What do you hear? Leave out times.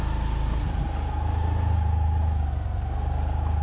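Motor vehicle engine running at a steady cruising speed on the road: a continuous low drone with a faint, thin whine above it that sags slightly in pitch.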